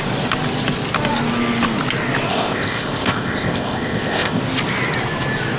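Scattered small clicks and crunches of people eating a puffed-rice mix by hand from a steel plate, with faint voices in the background.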